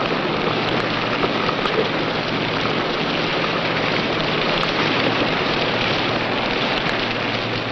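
Steady rain of a squall, a continuous even hiss, with a faint low hum underneath.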